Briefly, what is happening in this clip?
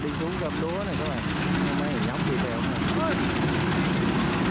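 Kubota combine harvester's diesel engine running steadily under load while cutting rice, a loud, even low hum.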